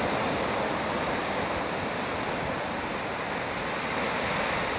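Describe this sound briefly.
Ocean surf breaking on a sandy beach: a steady wash of noise that swells and ebbs as the waves come in.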